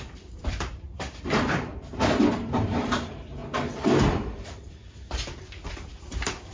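Intermittent knocks and clatter of brake parts and tools being handled, with one louder knock about three and a half seconds in.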